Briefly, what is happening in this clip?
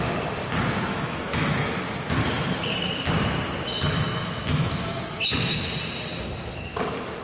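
Basketball being dribbled on a hardwood court, with sneakers squeaking as players run, echoing in a large sports hall.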